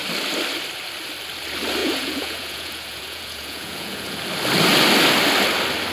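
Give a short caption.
Recorded river water rushing in wave-like swells.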